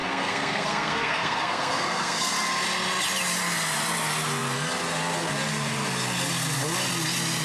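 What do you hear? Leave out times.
Rally cars driven hard on a wet tarmac stage, their engines revving up and dropping back over and over through gear changes as several cars pass one after another, with more than one engine heard at once at times.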